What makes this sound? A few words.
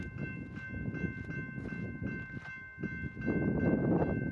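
crossing bell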